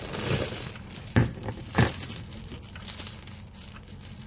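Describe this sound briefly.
Metal keyrings and small chains on resin keychain pendants clinking and jangling as they are handled, with irregular light clicks and some rustling.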